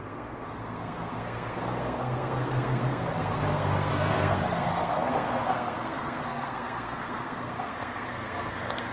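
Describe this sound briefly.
A motor vehicle passing.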